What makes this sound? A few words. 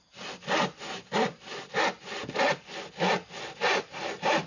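hand saw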